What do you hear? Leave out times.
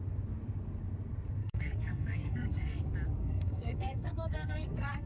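Steady low rumble of a car driving at highway speed, heard from inside the cabin: engine and tyre noise on the road.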